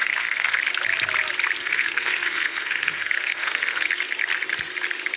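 Large crowd applauding steadily, with a motorcycle engine running low underneath.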